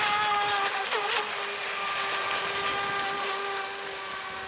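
Radio-controlled racing boat running at speed, its motor giving a steady high-pitched whine that dips briefly in pitch about a second in and recovers, over the hiss of spray.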